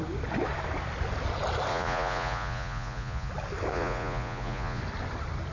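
Small waves lapping and washing along the edge of a shallow sand flat, the wash swelling about two seconds in and again briefly near four seconds.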